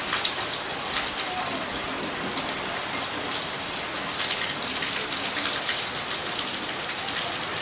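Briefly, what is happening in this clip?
Rain falling steadily: a dense, even hiss with many sharp drop taps mixed in.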